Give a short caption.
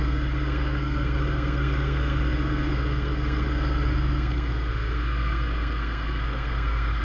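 Yak-52's nine-cylinder M-14P radial engine and propeller droning steadily, heard from inside the cockpit in flight, with wind noise over the canopy.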